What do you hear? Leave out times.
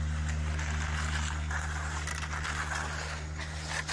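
Battery-powered MBW Screed Demon power screed vibrating as its board is drawn across wet concrete: a steady low hum, with scraping and a few clicks from the concrete being worked.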